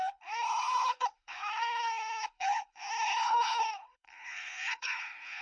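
Infant-like crying: about six high-pitched wails in a row, most held around a second, the last one quavering up and down.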